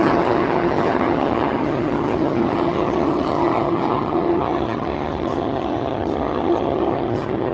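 Race truck engines running on the oval, a loud steady drone holding one pitch that eases slightly in loudness toward the end.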